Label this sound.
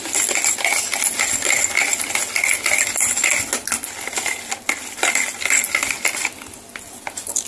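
whisk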